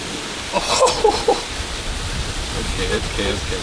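A short voiced exclamation about a second in and fainter voices near the end, over a steady hiss of outdoor background noise.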